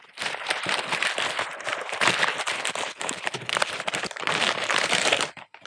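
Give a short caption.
Plastic anti-static wrap crinkling as it is handled and slid off a graphics card.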